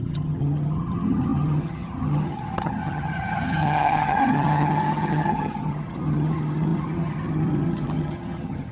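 A car's engine revving up repeatedly, rising in pitch, while its tyres squeal for a few seconds as it slides across the pavement. The engine then holds steady revs and eases off near the end.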